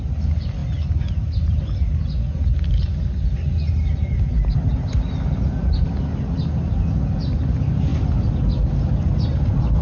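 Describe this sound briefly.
Outdoor field ambience: a steady low rumble with small birds chirping now and then.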